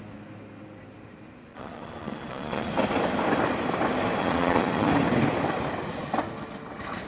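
Taiwan Railway passenger train passing close by at speed: the rumble of its wheels on the rails swells about one and a half seconds in, is loudest in the middle, and eases off near the end, with a few sharp clacks.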